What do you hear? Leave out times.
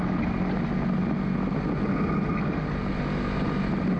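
Polaris RZR side-by-side engine running on a trail.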